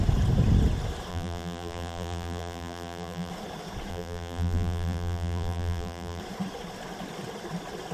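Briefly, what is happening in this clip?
Wind rushing steadily across the microphone and through the rice plants.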